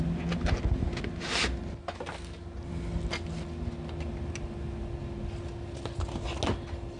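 A Canon MC-G02 maintenance cartridge and its cardboard box being handled: scattered light taps, a short scraping slide about one and a half seconds in, and a sharper knock near the end, over a steady low background hum.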